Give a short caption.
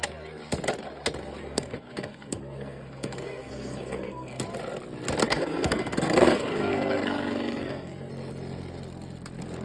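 Two Beyblade X tops spinning and clashing in a plastic stadium: a steady whir broken by repeated sharp clicks as they strike each other and the stadium wall.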